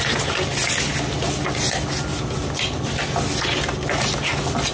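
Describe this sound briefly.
Pages of a thick handmade junk journal being turned by hand: repeated soft rustles and crisp flicks of aged paper.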